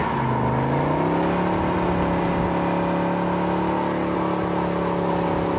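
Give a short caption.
Drag-racing vehicle engine under hard acceleration, cutting in suddenly.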